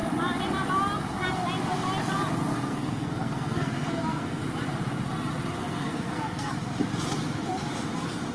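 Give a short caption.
Outdoor roadside ambience: steady road-traffic noise.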